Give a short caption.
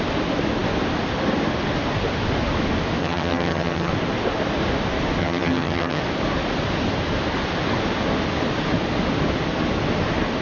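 Aw-asen Falls, a tall waterfall, with its water falling and splashing: a loud, steady rush of water that does not let up.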